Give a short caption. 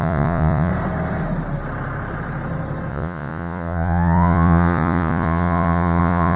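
John Deere utility tractor's diesel engine running under load.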